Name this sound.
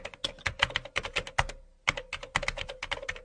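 keyboard typing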